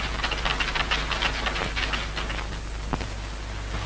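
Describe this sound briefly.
Steady hiss and low hum of an old film soundtrack.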